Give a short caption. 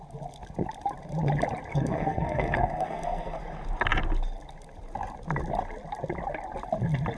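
A scuba diver breathing through a regulator underwater.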